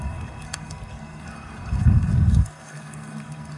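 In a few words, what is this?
ultrasonic mister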